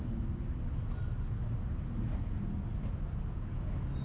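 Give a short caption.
Steady low rumble of busy city street traffic, vehicles running and passing continuously.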